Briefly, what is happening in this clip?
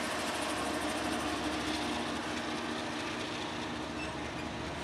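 A diesel freight locomotive passes close by with a steady engine hum.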